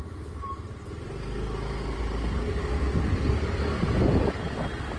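Motor scooter engine running as the scooter pulls away and rides off. The engine and road noise grow louder over a few seconds, peak a little past the middle, then ease slightly.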